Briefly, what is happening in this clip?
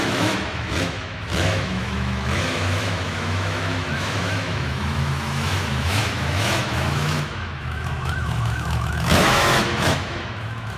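Monster truck engine revving hard and dropping back again and again during a freestyle run.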